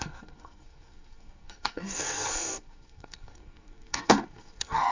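Close-miked eating sounds: scallop shells being handled and pulled apart with scattered clicks, a short loud hiss about two seconds in, then chewing with a sharp click near the end.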